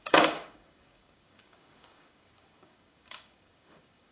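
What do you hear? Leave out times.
Small screws being driven into a brass hinge on a plywood cabinet with a hand screwdriver.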